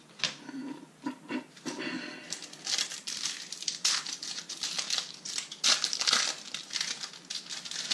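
Foil wrapper of a Panini FIFA 365 Adrenalyn XL booster pack crinkling and tearing as it is ripped open by hand. A few light clicks and rustles come first, then a dense crackle from about two and a half seconds in.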